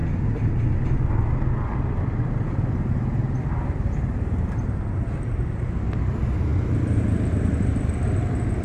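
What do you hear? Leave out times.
Street traffic made up mostly of motorcycle-sidecar tricycle engines, with a steady low rumble throughout.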